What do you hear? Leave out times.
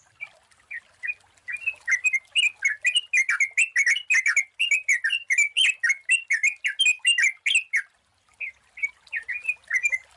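Yellow-vented bulbul (trucukan) calling in long runs of rapid, loud chattering notes.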